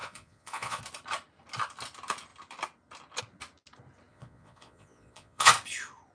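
Hard plastic clicking and knocking as a Buzz Lightyear action figure is handled, then one loud snap about five and a half seconds in as its spring-loaded wings flick open.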